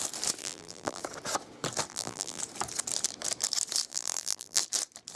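Plastic shrink wrap crinkling as it is pulled off a box of trading cards, then a foil pack wrapper crinkling as it is torn open, in a dense run of sharp crackles.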